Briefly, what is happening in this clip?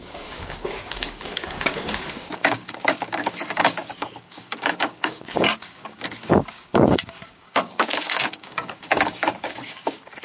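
Scattered light knocks and clatter of white PVC drain pipe and fittings being handled and fitted into place.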